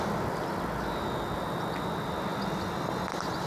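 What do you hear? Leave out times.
Class 350 Desiro electric multiple unit approaching.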